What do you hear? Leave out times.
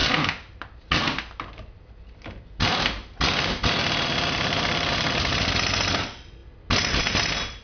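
Impact wrench hammering on the front wheel's axle hub nut, tightening it, in a string of bursts: a few short ones.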